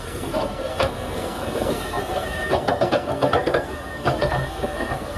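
Komatsu PC500LC excavator's diesel engine running steadily as the boom and bucket work, with clusters of clanking and rattling about three and four seconds in. A short beep repeats every half second or so from about two seconds in.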